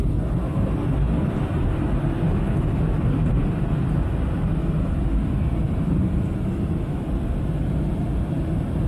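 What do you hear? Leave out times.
Steady low rumble of engine and airflow noise inside a Boeing 737-700's cabin in flight.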